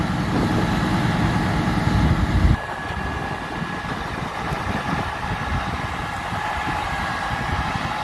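Diesel engine of a Putzmeister 47 m truck-mounted concrete pump running at idle. A heavier low rumble fills the first three seconds or so and drops away abruptly, leaving a steadier, quieter engine hum.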